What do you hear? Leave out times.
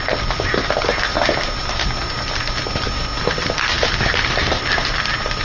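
Two Pomeranian puppies scuffling on a hardwood floor.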